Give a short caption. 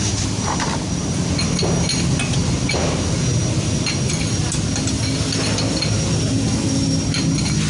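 Scattered metallic clinks and taps of a wheel wrench and lug nuts as a car's front wheel is refitted, over a steady low hum.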